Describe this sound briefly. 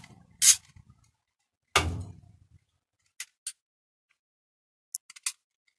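Clicks and knocks of a plastic BMX flat pedal being dismantled by hand with a socket and adjustable wrench.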